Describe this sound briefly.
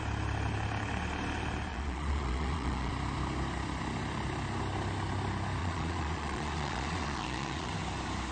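Piper Archer's four-cylinder Lycoming O-360 engine and propeller running at low taxi power as the plane taxis past.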